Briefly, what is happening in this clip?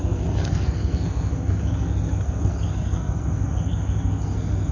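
Steady high-pitched drone of insects.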